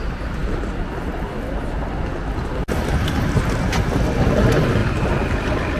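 Steady low rumble with wind noise on the microphone, broken by a sudden brief dropout about two and a half seconds in, with a few faint clicks after it.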